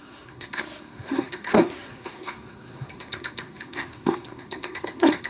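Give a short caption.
The homemade robot vacuum's drive motors and gearing starting and stopping in short runs of rapid clicking, with a faint hum that comes and goes. Irregular sharp knocks are mixed in.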